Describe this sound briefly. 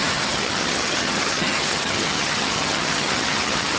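A steady, even hiss with a few faint, soft knocks scattered through it.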